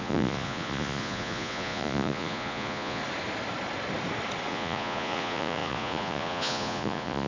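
Steady rush of a Boeing 777 freighter's GE90 jet engines at taxi power, with gusty wind buffeting the microphone. A short, sharp burst of noise comes about six and a half seconds in.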